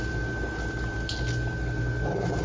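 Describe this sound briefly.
Cooking utensils handled against a pot.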